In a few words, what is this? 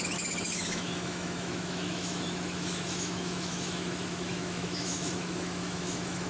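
budgerigar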